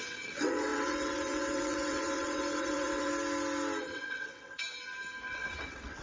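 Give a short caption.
Steam locomotive Alco No. 18's chime whistle sounding the grade-crossing signal: two long blasts, a short one and a long one. Under it the train rumbles along with clicks from the rail joints.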